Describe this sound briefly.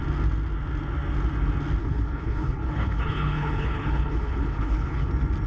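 Race-prepared Mini Cooper S's four-cylinder A-series engine at racing speed, heard loud from inside the cabin.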